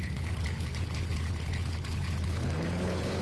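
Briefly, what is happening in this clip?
A street-race car's engine idling with a steady deep rumble.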